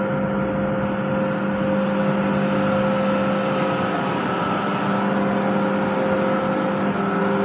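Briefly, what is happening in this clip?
COAIRE AS102 oil-lubricated rotary screw air compressor running steadily: a continuous mechanical hum with several steady tones over a hiss.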